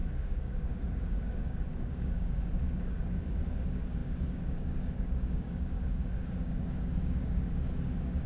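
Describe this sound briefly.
Carbureted Ford's engine and road noise while driving at a steady speed, with a low, even drone that changes little.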